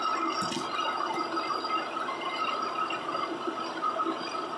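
Ridgid shop vacuum running through a Dust Deputy cyclone dust separator: a steady airy rush with a wavering whine.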